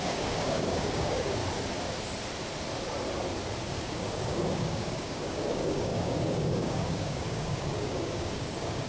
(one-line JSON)
{"title": "berlin wall of sound-near vivantes klinikum j.dickens160909", "latitude": "52.57", "longitude": "13.15", "altitude": "34", "timezone": "Europe/Berlin"}